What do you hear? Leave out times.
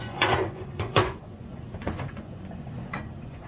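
Kitchen clatter: pots, pans, metal trays and utensils knocked, set down and handled in irregular bursts, over a steady low hum.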